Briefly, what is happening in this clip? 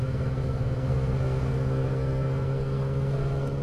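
Kawasaki ZX-10R's inline-four engine, fitted with a Graves race exhaust, running at a steady cruising speed. Its pitch holds level throughout, neither revving up nor slowing.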